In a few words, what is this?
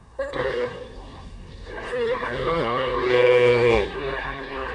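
cat, cow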